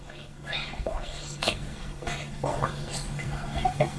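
A young girl whispering right up against a toy camera's microphone, in short breathy bursts, over a steady low hum.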